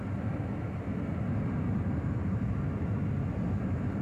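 Steady low rumble of a car driving on a rain-soaked highway, heard inside the cabin: tyre and road noise on the wet asphalt.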